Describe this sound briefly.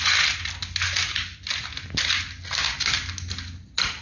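Hands mixing raw fish steaks in a steel plate.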